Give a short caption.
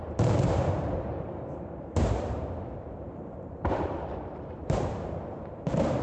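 Aerial firework shells bursting overhead.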